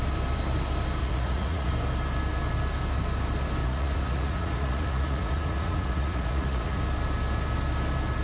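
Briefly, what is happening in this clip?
Helicopter in flight heard from inside the cabin: a loud, steady deep drone of rotor and engine with a few constant high whining tones over it.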